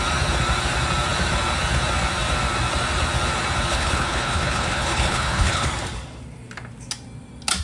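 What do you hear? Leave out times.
Tilt-head stand mixer motor starting up and running steadily with its flat beater turning through a thick chicken and cream-cheese filling.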